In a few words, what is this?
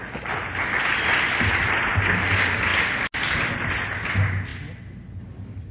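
applause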